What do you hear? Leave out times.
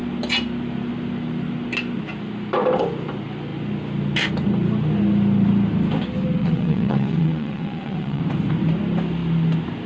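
Metal ladle scraping and clinking against a metal wok in repeated bursts of quick strikes as the last of the cooked shrimp and butter-garlic sauce is scooped out.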